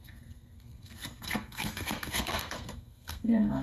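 Tarot deck being shuffled by hand: a quick run of crisp card clicks lasting about two seconds, starting a second in.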